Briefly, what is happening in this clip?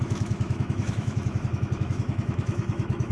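Engine of a motorized outrigger boat (bangka) running steadily under way, a fast, even pulsing heard from on board.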